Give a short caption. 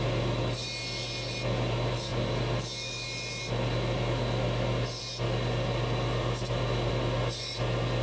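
Combination belt-and-disc sander running with a steady motor hum while 3 mm copper electrode rods are pressed against the sanding disc to shape them.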